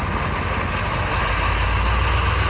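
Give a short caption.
Class 35 Hymek diesel-hydraulic locomotive's Maybach V16 diesel engine running steadily.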